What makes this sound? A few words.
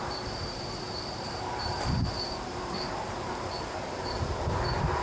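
insects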